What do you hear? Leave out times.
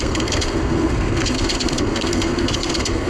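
Wind rushing over a bicycle-mounted microphone with tyre noise, on a bicycle riding along a highway shoulder. Clusters of fast, light clicking come and go over it.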